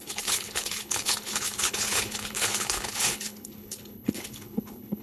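Thin plastic packaging bag crinkling as it is opened and handled. The crinkling dies down after about three and a half seconds, leaving a few faint clicks.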